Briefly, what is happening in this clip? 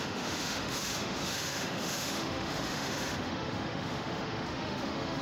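Paint roller on an extension pole being worked back and forth across ceiling boards: rubbing swishes in runs of strokes with pauses between, over a steady hum from the large hall.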